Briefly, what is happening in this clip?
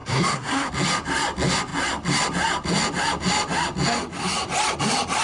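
Japanese handsaw crosscutting a bark-covered stick by hand.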